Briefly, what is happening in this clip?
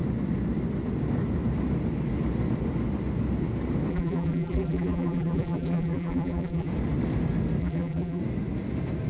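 Electric commuter train pulling away.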